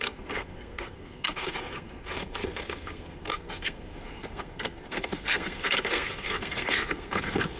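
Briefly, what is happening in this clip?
Small scissors snipping through white cardstock in a series of short cuts along the fold lines.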